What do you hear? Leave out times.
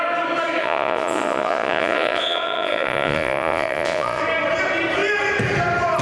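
A futsal ball being kicked and bouncing on a hard indoor court, a few sharp thuds, under players' voices calling out, all echoing in a large sports hall.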